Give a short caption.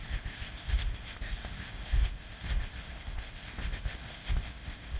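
Footsteps crunching in snow at a steady walking pace.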